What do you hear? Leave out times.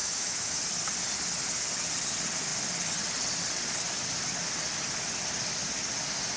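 Steady outdoor ambience: a high, even insect chorus over a constant rushing noise, with no distinct events.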